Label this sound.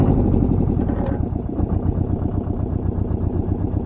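tractor engine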